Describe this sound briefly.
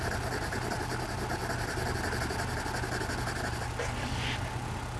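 Blue coloured pencil shading on drawing-pad paper.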